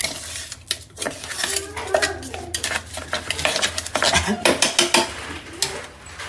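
A red-handled kitchen knife scraping and clinking against the inside of a stainless steel mixer-grinder jar, loosening thick ground masala paste from its walls between grinds. Repeated scrapes and sharp clinks, the loudest cluster about four and a half seconds in.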